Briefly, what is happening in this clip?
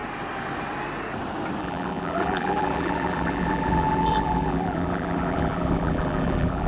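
Diesel engines of heavy road-construction machines, a road roller and a motor grader, running with a steady low rumble.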